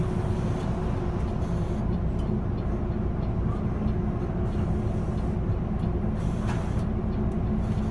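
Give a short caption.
Volvo bus under way.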